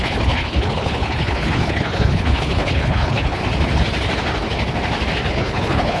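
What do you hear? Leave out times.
A train hauled by Reading 2102, a 4-8-4 steam locomotive, running along the track: a loud, steady rumble of wheels on rail.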